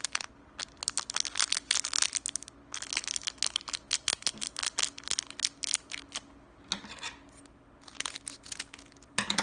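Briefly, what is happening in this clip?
Clear plastic candy wrapper crinkling and crackling as fingers twist and tear it open to free a gummy, in irregular bursts of sharp crackles with a few short pauses.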